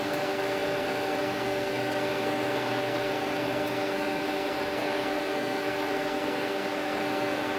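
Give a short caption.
Manual lathe running at steady spindle speed, its geared headstock giving a steady whine of several pitched tones over a hum while the tool takes the final light facing cut on a bush.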